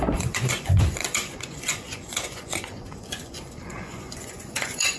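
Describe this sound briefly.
Gouges and carving knives scraping and shaving cherry (Somei Yoshino) wood in rapid, repeated short strokes while spoons are carved.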